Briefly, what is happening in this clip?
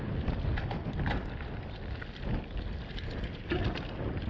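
Wind buffeting an action camera's microphone on a mountain-bike ride: a steady low rumble with irregular knocks and rattles from the bike.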